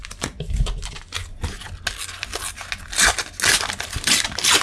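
Topps sticker packet wrapper crinkling and tearing in the hands as it is pulled open: a run of sharp crackles, louder and denser from about three seconds in.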